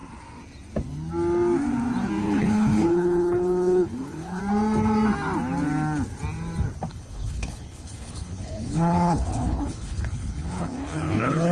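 Several cattle mooing and bawling, their calls overlapping and rising and falling in pitch, with a brief lull just past the middle.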